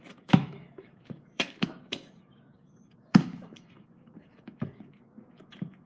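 Basketball bouncing on a paved driveway: several sharp separate bounces, a quick run of three about one and a half seconds in, the loudest one near the middle, and fainter ones near the end.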